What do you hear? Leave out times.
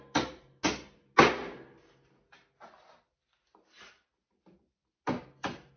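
Hammer knocking bolts down through tight holes in a wooden flatbed deck and its steel angle-iron frame.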